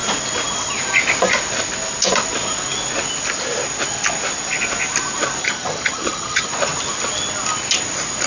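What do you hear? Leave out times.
A steady, high-pitched insect chirring, like crickets, with scattered soft clicks and smacks from eating rice and fish by hand off a plate.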